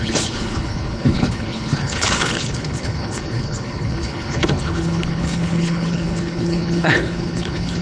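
Electric trolling motor on a small aluminium boat humming steadily, coming in about halfway through. One brief sharp sound stands out about six and a half seconds in.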